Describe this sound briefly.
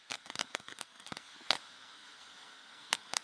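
'Calling All Cars' firework fountain spraying sparks with a steady hiss and dense, irregular crackling pops.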